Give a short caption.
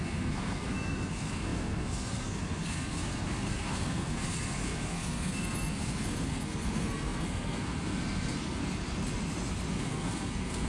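Freight cars of a mixed freight train rolling past at close range: steel wheels rumbling on the rails.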